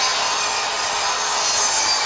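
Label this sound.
mitre saw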